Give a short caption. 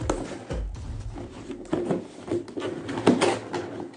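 A cardboard subscription box and its packaging being opened and handled by hand: an irregular run of rustles, scrapes and small knocks.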